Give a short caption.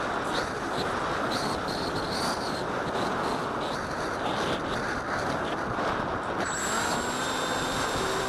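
Wind rushing over the camera on an RC foam plane in flight.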